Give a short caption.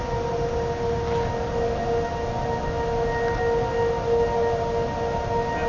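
Outdoor civil-defense warning siren sounding a steady tone for a tornado warning, swelling and fading slightly in loudness.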